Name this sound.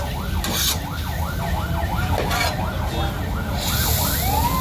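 siren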